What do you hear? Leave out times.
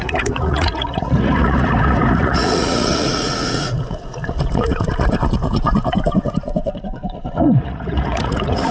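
Scuba diver breathing through a regulator underwater.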